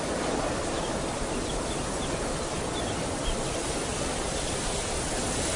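Steady rushing outdoor noise, with a few faint, short high chirps between about a half and three and a half seconds in.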